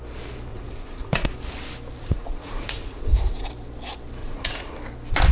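Spice jars and a measuring spoon being handled on a kitchen countertop: a scatter of small clicks and knocks, with two dull thuds as jars are set down.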